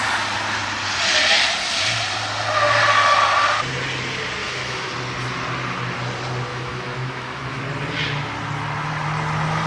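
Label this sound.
car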